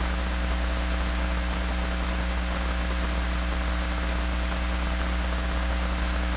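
Steady electrical hum with even hiss and a faint high whine, unchanging throughout: the background noise of a blank video-tape transfer with no programme sound.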